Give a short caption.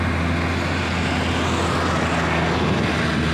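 Small four-wheel farm tractor's engine running steadily under load as it tills a wet rice paddy.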